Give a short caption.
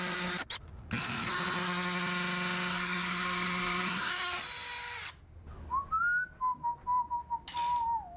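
Cordless drill running with a long bit, a steady high whine in three runs.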